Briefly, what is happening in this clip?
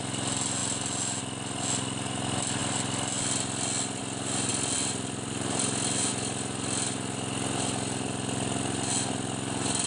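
Small single-cylinder Briggs and Stratton petrol engine on a concrete power trowel running steadily.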